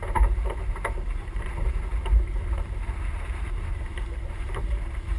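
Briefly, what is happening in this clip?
Wind buffeting the microphone and water rushing along the hull of a sailing yacht under way, with irregular knocks and clicks on deck.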